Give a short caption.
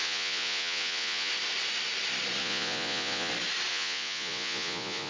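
Electric masonry drill (SDS-type hammer drill) working into concrete blockwork, running almost without a break with a steady high whine over the hammering.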